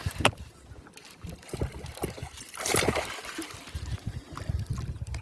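Fishing reel being cranked to bring in a hooked bass, with water splashing and sloshing around the kayak and a sharp click about half a second in.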